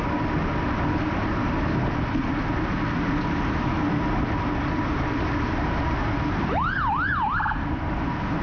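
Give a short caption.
Steady rush of wind and road noise from a road bike riding at speed.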